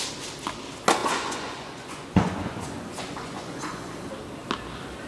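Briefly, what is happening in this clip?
Tennis balls struck by rackets and bouncing on an indoor hard court: a few sharp pops, each echoing in the large hall.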